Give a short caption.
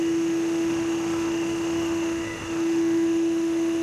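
Wet-and-dry canister vacuum cleaner switched on, its motor whine rising quickly to a steady pitch over a loud rush of air.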